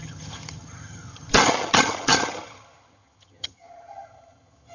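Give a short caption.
Sig Sauer P365 pistol firing seven shots in a timed drill.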